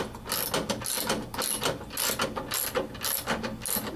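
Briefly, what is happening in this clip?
Socket wrench ratcheting as a lawn mower wheel nut is loosened.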